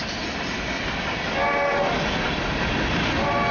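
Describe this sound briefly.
Norfolk Southern diesel freight locomotive's chime horn sounds three blasts.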